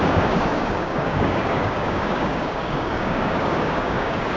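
Steady wind buffeting the microphone over the wash of small waves on the sea.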